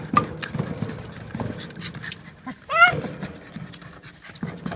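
Dog worrying at a wheelbarrow wheel, panting, with scattered knocks and scrapes against the tyre and frame. It gives one short rising yelp about three seconds in, the loudest sound.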